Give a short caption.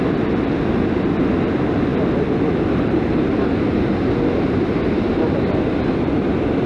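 Steady, even rushing noise with no distinct tones or separate events, strongest in the low-middle range.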